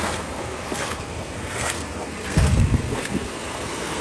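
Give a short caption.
Sea waves washing and splashing in the shallows.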